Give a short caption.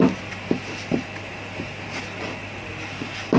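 Crochet hook and yarn working through a punched shoe sole: a few soft, separate clicks and taps.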